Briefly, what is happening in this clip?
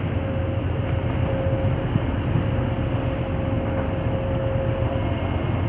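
Diesel engine of a purse-seine fishing vessel running as it passes close and heads out of the harbour.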